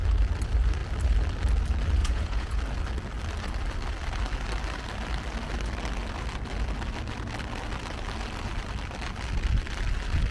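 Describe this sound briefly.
Heavy rain falling steadily, an even hiss of drops throughout.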